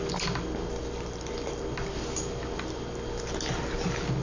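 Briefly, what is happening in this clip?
A person chewing and eating close to the microphone, a meal of fufu, egusi stew and tilapia fish: irregular wet smacks and clicks of the mouth, with no set rhythm.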